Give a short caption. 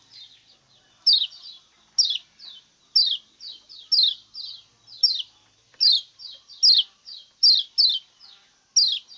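Kecial white-eye calling over and over.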